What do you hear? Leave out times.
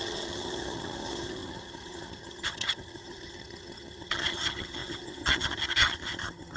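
1984 Suzuki TS185's single-cylinder two-stroke engine running as the bike rides a rough dirt trail, its revs rising and falling, with frequent knocks and rattles from the bumps.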